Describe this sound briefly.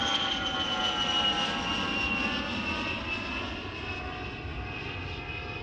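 Jeep engine idling at about 1,000 rpm, heard from inside the cabin: a steady running sound with a whine that slowly falls in pitch.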